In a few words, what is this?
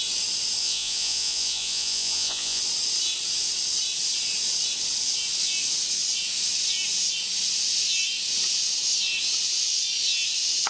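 insects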